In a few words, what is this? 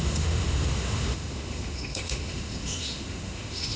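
ambient noise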